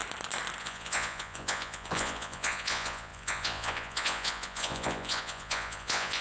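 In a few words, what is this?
table tennis ball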